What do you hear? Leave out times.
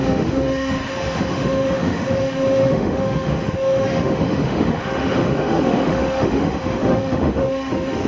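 Balloon swing ride's machinery running as the ride turns.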